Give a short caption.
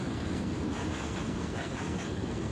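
Mixed freight cars of a manifest freight train (tank cars, covered hoppers and boxcars) rolling steadily past close by. The wheels rumble on the rail, with clickety-clack as the trucks cross rail joints.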